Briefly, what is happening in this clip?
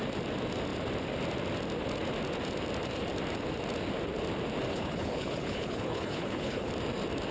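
Steady rush of wind over the microphone of a handlebar-mounted camera on a moving road bike.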